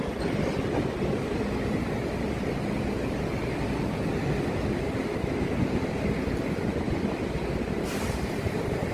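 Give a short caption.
Steady mechanical rumble of port and ship machinery while a container gantry crane hoists a heavy load.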